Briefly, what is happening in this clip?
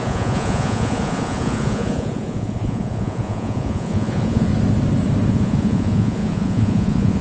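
Caterpillar XQ1475 1475 kW diesel generator set running during a load test: a loud, steady, low engine drone.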